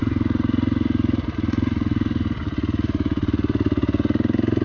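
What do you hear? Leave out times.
KTM dirt bike engine running steadily under throttle as the bike rides along a trail, with the engine easing off briefly a few times.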